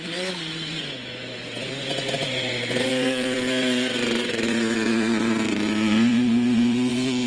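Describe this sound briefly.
Dirt bike engine revving hard, its pitch climbing and dropping again and again as the rider works the throttle and shifts.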